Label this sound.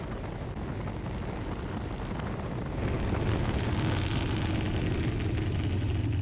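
motorcycle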